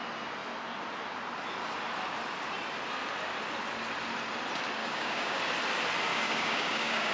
Recording of buses passing on their route, some teenagers shouting in the area, the chatter from pedestrians, and a loud motorcycle riding by.